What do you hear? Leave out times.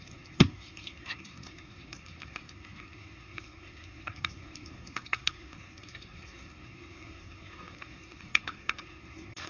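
Kitchen food-prep sounds: scattered clicks and taps of squeeze bottles, scissors and chopsticks against a glass bowl.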